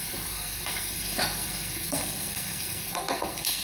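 Food sizzling steadily in a pan on the stove, with a few sharp clicks: one about one and a half seconds in, one about two seconds in, and a quick run of four just after three seconds.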